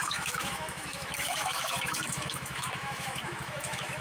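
Hands swishing helencha greens in a steel bowl of water and lifting them out dripping: irregular splashes and drips, loudest at the start and again about one and a half seconds in.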